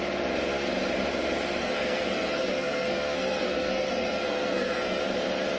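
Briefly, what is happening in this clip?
Water-cooled Zenoah G300PUM two-stroke engine of a Go-Ped Sport running on its stand with no load, holding a steady fast idle with the throttle untouched. The engine has a Walbro WT-668 carburettor whose idle screw is turned well in.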